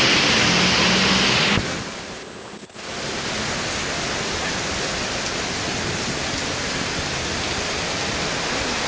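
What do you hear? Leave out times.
Torrential rain pouring down, a dense steady hiss.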